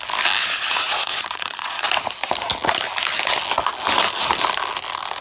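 Clear plastic toy packaging crinkling and crackling as it is squeezed, twisted and pulled open by hand, with a continual run of small sharp crackles.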